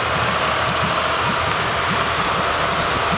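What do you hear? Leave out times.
Twin Honda 200 hp four-stroke V6 outboard engines running steadily with their cowlings off, an even mechanical engine sound.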